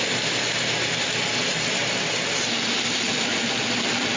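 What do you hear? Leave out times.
Slices of chashu pork sizzling in a frying pan.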